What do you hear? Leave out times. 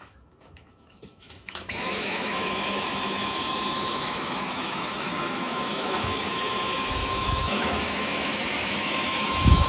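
Cordless stick vacuum running over a shag rug.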